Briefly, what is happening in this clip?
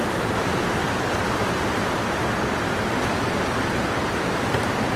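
Steady, loud rush of river whitewater rapids: heavy falling and churning water.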